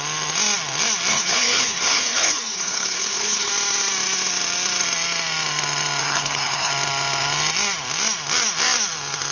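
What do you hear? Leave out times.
HYPER 28 two-stroke nitro engine in an RC buggy running while its three-needle carburettor is being tuned, the engine speed slowly sagging and rising. Several bursts of quick revving come in between.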